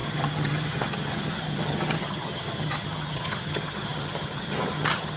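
Crickets chirping in a steady, high-pitched, pulsing trill, with a few faint clicks.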